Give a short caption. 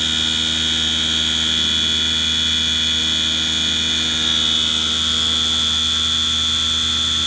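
Tormach PCNC 770 CNC mill running its cycle.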